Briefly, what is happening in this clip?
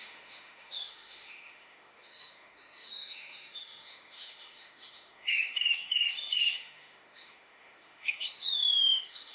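Woodland songbirds singing, with several quick trills of rapidly repeated notes.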